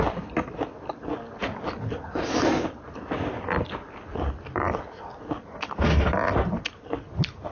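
Close-up eating sounds: chewing and crunching of a spicy seafood salad with sweet corn, with a metal spoon clicking and scraping on a metal serving tray that clunks, in a string of sharp clicks and a few short louder scrapes.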